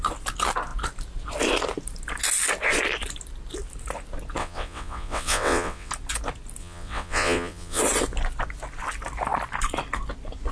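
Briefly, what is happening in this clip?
Close-miked eating sounds of soft, fatty pork in sauce: a person biting and chewing with her mouth, making a dense, irregular run of wet clicks and smacks.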